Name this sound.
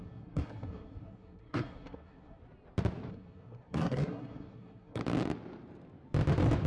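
fireworks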